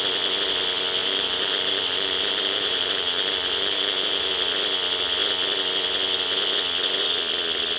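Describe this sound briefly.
Small two-stroke glow (nitro) engine of a radio-controlled helicopter running steadily on the ground, a buzzing engine note under a high whine.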